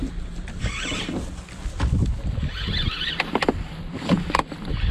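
Sounds of a fishing boat on the river: a steady low hum with water and wind noise, and a cluster of sharp knocks a little past halfway through.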